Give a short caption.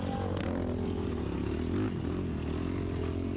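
Dirt bike engine being ridden hard in an off-road race, its revs rising and falling constantly, with occasional knocks and clatter.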